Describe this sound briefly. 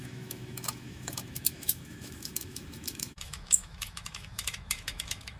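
Small metallic clicks and rattles of tire inflation hose fittings being unscrewed by hand from a semi-trailer wheel end.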